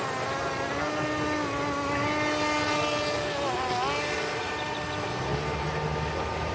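Small battery-shaped drone's motors and propellers buzzing in flight: a steady whine of stacked tones whose pitch dips and swings back up about three and a half seconds in.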